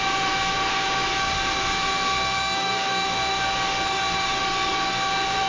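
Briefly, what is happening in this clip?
Passenger aircraft engines heard from inside the cabin: a steady rushing noise with a high, even whine of several tones, as the plane is on the runway.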